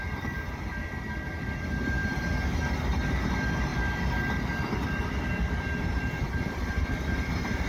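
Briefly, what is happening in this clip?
VIA Rail LRC passenger cars rolling slowly past close by: a steady rumble of wheels on the rails.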